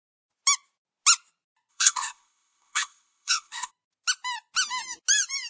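Rubber squeaky dog toy squeezed over and over. About a dozen short, high squeaks start about half a second in, each rising and falling in pitch, some in quick pairs. They come faster toward the end.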